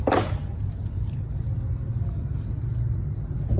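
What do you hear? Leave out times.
A wristwatch being handled: a handful of short, sharp clicks and knocks, three of them loud.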